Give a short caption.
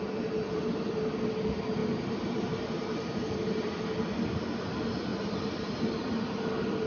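Jet airliner landing.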